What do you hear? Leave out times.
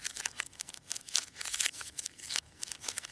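Plastic snack wrappers, such as a Kinder Bueno wrapper and a cellophane biscuit pack, crinkling and rustling as they are handled, in dense bursts of crackle.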